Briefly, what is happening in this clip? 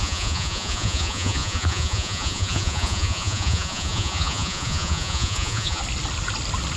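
Shallow creek trickling over rocks, a steady babble of water.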